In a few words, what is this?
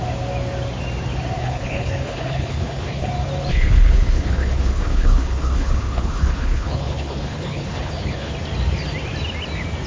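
field ambience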